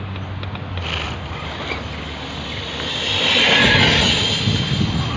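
Electric Losi short course RC truck speeding past on grass at full throttle. Its motor and tyres swell to a peak about three and a half seconds in, then fade, with wind buffeting the microphone.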